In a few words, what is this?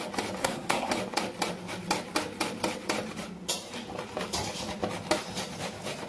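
grater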